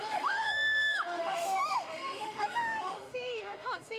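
Several people screaming in fright, long high-pitched screams overlapping one another, with shrieks and exclamations that die down near the end.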